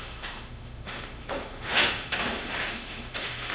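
Handling noises at a workbench: a series of short rustles and scrapes, the loudest about halfway through.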